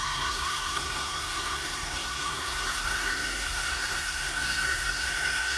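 Handheld electric drill driving a paddle mixer through a cup of two-part epoxy, a steady motor whine that steps up in pitch about two and a half seconds in and then holds.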